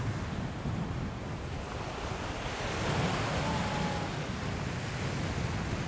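Surf breaking and washing up a sandy beach, mixed with gusty wind buffeting the microphone; the surf hiss grows brighter and louder near the end.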